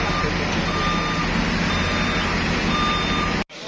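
CAT wheeled excavator's diesel engine running with a steady hum while its warning alarm beeps repeatedly at one pitch, under a second apart. The sound cuts off abruptly near the end.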